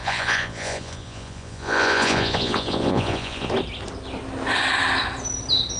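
A boy's sobbing gasps: two loud, ragged breaths about two and five seconds in, between quieter sniffles. A short high bird chirp comes near the end.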